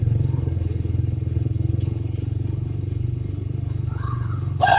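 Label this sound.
rooster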